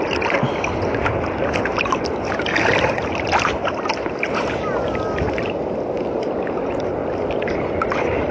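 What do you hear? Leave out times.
Sea water lapping and sloshing close to the microphone, a steady wash of small waves with scattered little splashes and clicks.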